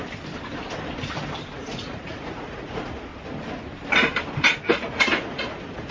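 A small knife cutting cherry tomatoes over a stainless steel pot, faint at first; from about four seconds in, a quick run of sharp, ringing metallic clinks and clatters of steel cookware, a steel lid and pot knocking together.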